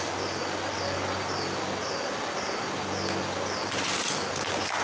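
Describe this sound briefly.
Pieces of cardboard being handled, shuffled and laid down on a floor.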